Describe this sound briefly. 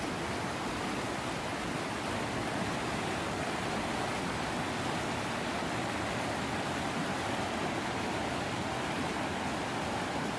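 Shallow, rocky river rushing and splashing steadily.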